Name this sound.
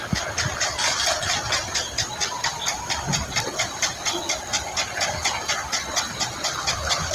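water sprinkler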